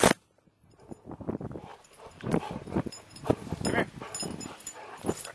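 A dog's close-up sounds, heard from a camera on its own head: irregular short puffs of breath and rustling. The sound cuts out almost entirely for about half a second near the start.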